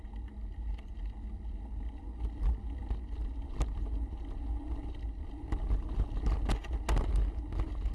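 Mountain bike rolling along a bumpy dirt forest trail, heard from a camera mounted on the bike: a steady low rumble of wind and vibration with sharp rattles and knocks from the bike going over bumps, coming more often from about five and a half seconds in.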